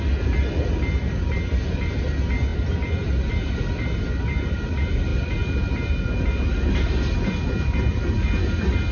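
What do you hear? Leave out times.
Freight train cars rolling through a grade crossing: a steady low rumble of steel wheels on the rails. Over it.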